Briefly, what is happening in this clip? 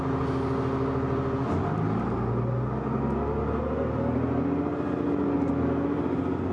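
New Flyer D40LF transit bus engine running steadily.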